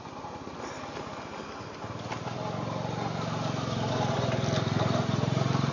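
A motor vehicle's engine running, its low hum coming in about two seconds in and growing louder as it approaches.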